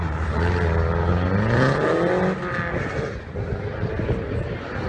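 Rally car engine accelerating hard, its pitch rising steadily for about two and a half seconds, then dropping abruptly about two and a half seconds in and running on lower and rougher.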